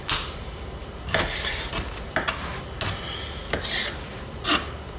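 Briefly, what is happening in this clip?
Kitchen knife slicing raw chicken breast into strips on a plastic cutting board.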